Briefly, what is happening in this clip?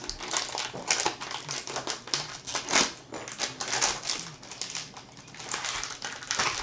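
Plastic cello-pack wrappers crinkling and rustling as the packs of baseball cards are handled and worked open, with scattered crackles and clicks. The packs are stubborn to open.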